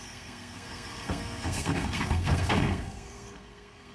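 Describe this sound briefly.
Refuse truck (Mercedes Econic with a Geesink Norba MF300 body) running with its diesel engine while the rear bin lifters hydraulically raise and tip wheelie bins.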